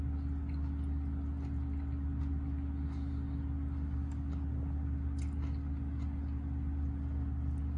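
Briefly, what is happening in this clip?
A man chewing a mouthful of burger, with a few faint wet mouth clicks and smacks.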